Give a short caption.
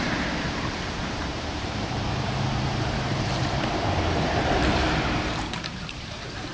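Kayak paddles dipping into calm river water: water sloshing and trickling off the blades and hulls, with scattered louder splashes.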